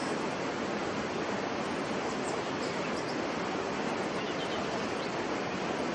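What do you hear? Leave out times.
Steady rushing of a waterfall, an even unbroken roar of falling water, with a few faint high bird chirps now and then.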